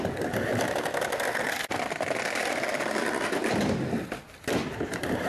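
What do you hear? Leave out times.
Skateboard wheels rolling over brick pavers and ramp surfaces.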